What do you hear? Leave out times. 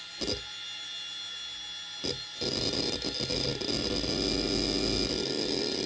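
IBM DMVS 9 GB SCSI hard drive (1999) with a steady high spindle whine and a few separate head-seek clicks.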